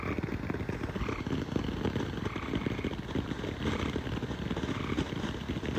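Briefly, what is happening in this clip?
Ground fountain firework spraying sparks with a steady, dense crackle.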